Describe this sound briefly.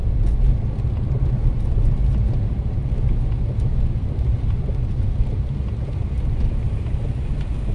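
Steady low rumble of a car driving on a wet road, engine and tyre noise heard from inside the cabin.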